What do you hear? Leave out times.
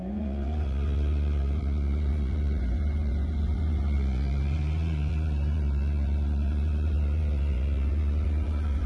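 A vehicle engine running steadily under load, its pitch shifting a few times.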